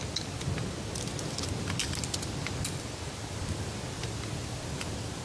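Campfire crackling: scattered sharp pops at irregular intervals, a quick run of them around one and a half to two and a half seconds in, over a low steady rumble.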